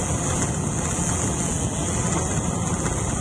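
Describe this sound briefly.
Small quadcopter drone's electric motors and propellers buzzing steadily, picked up close by the drone's own onboard camera, with faint tones in the buzz wavering up and down as it manoeuvres.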